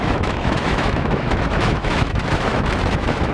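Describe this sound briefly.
Steady wind rush on the microphone of a camera mounted on a moving motorcycle, with the bike's engine and road noise blended underneath.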